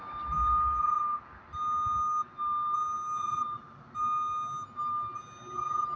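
Front-loader garbage truck's reversing alarm beeping about once a second as the truck backs up, each beep a steady high tone, over the low rumble of the truck.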